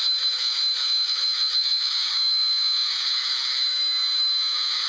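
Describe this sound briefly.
Electric horse body clippers running steadily as they shear a pony's coat: a constant high whine over a buzzing hiss.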